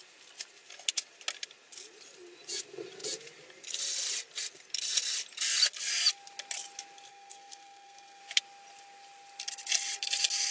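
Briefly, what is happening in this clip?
Cordless drill driving screws into a softwood timber frame in repeated short bursts, with knocks and rubbing of the wood being handled between them.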